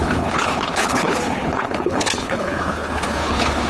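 Skateboard wheels rolling on pavement with a steady low rumble, broken by a run of sharp clacks and knocks from the board.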